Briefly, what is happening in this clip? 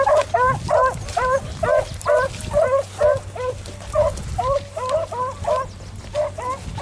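A brace of beagles baying on a rabbit's trail.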